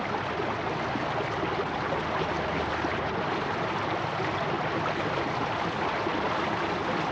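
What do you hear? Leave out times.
Steady rushing of a snowmelt stream.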